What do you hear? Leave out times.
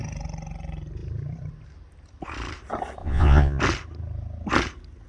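Tiger snarling and roaring at its food.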